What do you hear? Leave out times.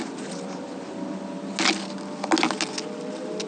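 Utility knife slitting the rubber sheath of a flat two-wire power cord between its conductors, with scattered sharp clicks and short scrapes of the blade and the cord being worked by hand.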